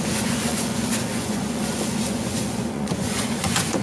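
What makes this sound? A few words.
car interior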